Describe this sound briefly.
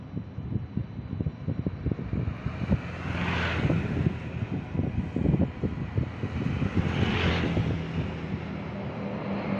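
A formation of KT-1B Wongbee single-turboprop trainers flying over.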